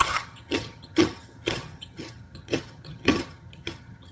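Close-up chewing of a hard chunk of edible clay, crunching about twice a second as it breaks up in the mouth.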